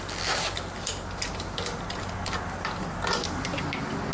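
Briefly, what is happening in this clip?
Wheel nuts being spun by hand onto a Mazda BT-50's wheel studs: irregular light metallic clicks and rattles of the threads and nuts, started by hand so they don't cross-thread.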